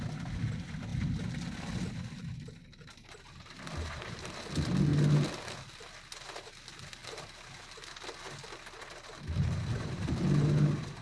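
Heavy rain falling on a car, heard from inside, with the windshield wipers sweeping three times about five seconds apart, each sweep a low hum.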